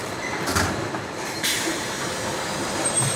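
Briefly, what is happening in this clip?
A bottle shrink-wrapping machine with a shrink tunnel runs with a continuous mechanical clatter of its conveyors.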